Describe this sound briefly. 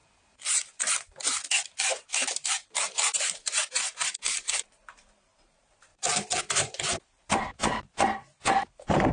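Whole lotus roots knocking together as they are handled.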